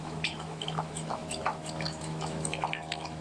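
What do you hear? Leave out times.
German shepherd mix lapping goat milk kefir from a plastic bowl: quick, irregular wet laps and splashes.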